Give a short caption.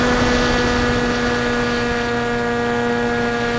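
FPV quadcopter's electric motors and propellers, heard from the onboard camera as a steady whine.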